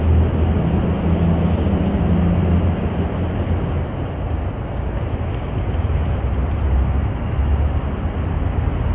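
Low, steady rumble of background noise in an open-sided concrete multi-storey car park, with no distinct events standing out.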